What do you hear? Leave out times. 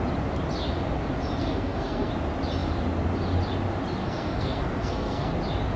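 A bird chirping over and over above a steady distant train rumble.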